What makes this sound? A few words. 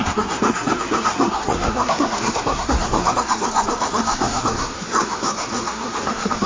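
bee smoker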